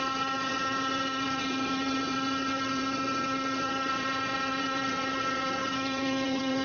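BURST sonic electric toothbrush running with a steady, even buzz at one pitch, its bristles working along the kernels of an ear of corn.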